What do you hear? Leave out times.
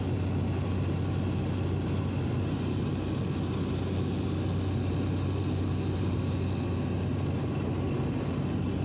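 Light aircraft's engine and propeller droning steadily in flight, heard from inside the cabin: a loud, even drone with a strong low hum.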